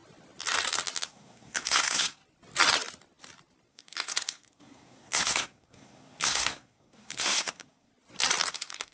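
Clay cheese wedge being squeezed and torn apart by hand: about nine short crunches, roughly one a second, as the crumbly clay inside breaks.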